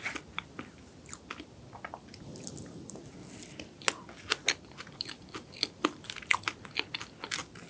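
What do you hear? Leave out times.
Close-miked chewing of chocolate sand cake: an irregular run of many short, sharp mouth clicks.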